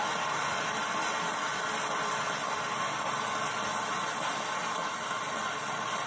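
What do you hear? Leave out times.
Large conference-hall audience applauding in a standing ovation: dense, steady clapping, heard through a television's speaker.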